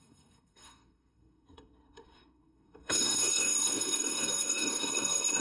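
Simplex vibrating fire alarm bell ringing continuously, its hammer buzzing against the iron gong; the ringing starts suddenly about two and a half seconds in, after a few faint clicks. The bell is working properly after its contact screw was tuned.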